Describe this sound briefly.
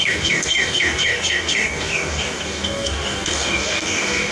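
A songbird singing.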